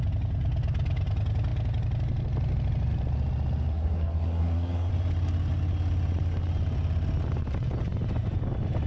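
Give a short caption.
Harley-Davidson touring bagger's V-twin engine running at low road speed, its low rumble rising and falling in pitch a few times with the throttle.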